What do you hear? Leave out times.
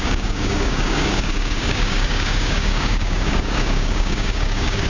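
Steady drone of a skydiving jump plane's engine and propeller heard from inside the cabin, mixed with rushing air.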